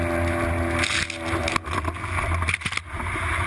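Small boat's outboard motor running at speed, with heavy wind rumble on the microphone and water rushing past the hull. The motor's steady hum fades under the wind about one and a half seconds in, and a few sharp knocks follow.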